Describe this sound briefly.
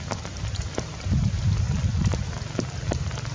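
Steady rain falling on forest foliage: an even hiss dotted with many sharp ticks of single drops.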